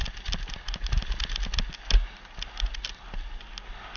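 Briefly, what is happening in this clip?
Mountain bike descending a rough dirt singletrack at speed: tyres on dirt, steady wind rumble on the microphone, and frequent clicks and rattles from the bike over the bumps.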